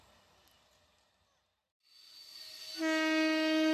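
Horn of an approaching electric local train (EMU), one loud steady blast that starts about three seconds in and is held. Before it, the faint sound of a distant train dies away to a moment of silence, then a high thin ringing rises as the next train nears.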